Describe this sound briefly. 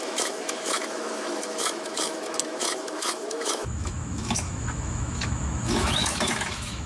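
Recoil starter of a Honda GCV160 engine pulled several times with the choke on. Each pull is a short, sharp crank, and the engine doesn't catch: a no-start that the owner fears comes from stale fuel having fouled the carburetor.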